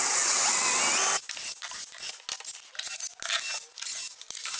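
A loud tearing rasp for about the first second and a half, cutting off suddenly, then a utility knife scraping and clicking in short strokes along the edge of a board.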